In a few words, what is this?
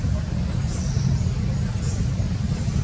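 outdoor ambience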